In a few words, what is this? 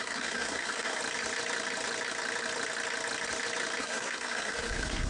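engine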